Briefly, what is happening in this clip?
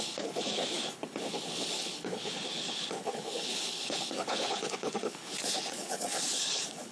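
Pencil scratching on paper in quick, continuous writing strokes, with a few sharp taps along the way.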